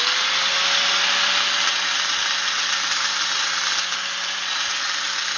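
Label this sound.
angle grinder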